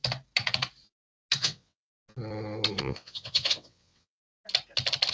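Computer keyboard typing in quick bursts of several keystrokes, with short pauses between the bursts.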